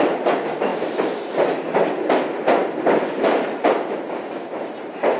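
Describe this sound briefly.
Train running past close by.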